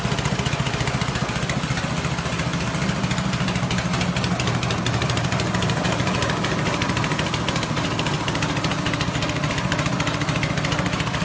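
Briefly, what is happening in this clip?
Rice-husk grinding machine driven by a 6.5 hp petrol engine, running steadily under load while rice husk is milled into fine bran. Its steady engine hum sits under a dense, even grinding noise.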